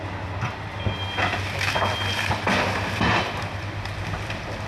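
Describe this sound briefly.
A Sany hydraulic excavator's diesel engine running steadily at work in brush and trees.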